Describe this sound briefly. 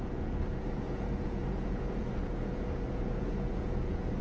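Scania natural-gas (CNG) engine and driveline of an 18-metre articulated city bus under way, heard from inside the passenger cabin. A steady, loud low rumble whose engine tones shift up and down in pitch as the bus drives.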